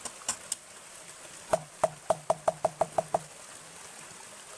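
A quick run of about nine hollow, ringing knocks that come slightly faster as they go, starting a little under two seconds in and lasting under two seconds, over a faint steady hiss.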